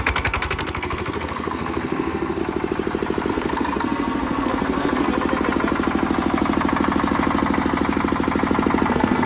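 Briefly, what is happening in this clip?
Handle-start, air-cooled 10 kVA diesel generator set running steadily just after being hand-cranked, with a fast, even engine beat.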